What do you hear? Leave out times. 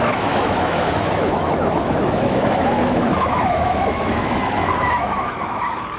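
1969 Chevrolet Chevelle doing a burnout.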